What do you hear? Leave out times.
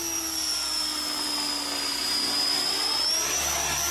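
Align T-Rex 500 radio-controlled electric helicopter with a Scorpion brushless motor in flight: a steady high-pitched whine with the rotor's whir, the pitch briefly rising and falling back several times as it manoeuvres.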